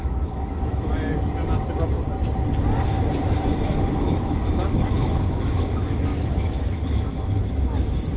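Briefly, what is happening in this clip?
Busy city-square street ambience: passers-by talking, footsteps on the paving, and a low rumble of traffic and trams.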